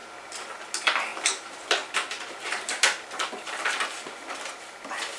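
Clear plastic disc case and its paper cover insert being handled: a string of soft rustles and small clicks as the cover sleeve is swapped in the case.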